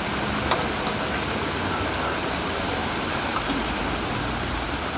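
Breaded chicken pieces deep-frying in a large fryer of hot oil: a steady sizzle, with one light click from a utensil under a second in.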